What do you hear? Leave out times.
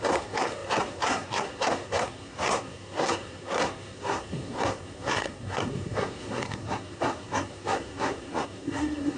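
Dog grooming brush stroked briskly through a faux fur pad.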